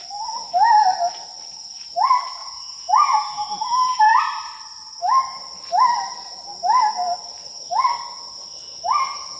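A forest animal calling in a series of whistled notes, roughly one a second with short pauses, each note sliding up sharply and then holding near one pitch. A steady high whine runs underneath.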